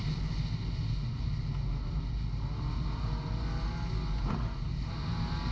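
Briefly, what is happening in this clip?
Super 1600 rallycross car's 1.6-litre engine running hard, heard from inside the car over loud road noise.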